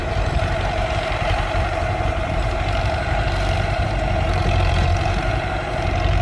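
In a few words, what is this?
tractor engine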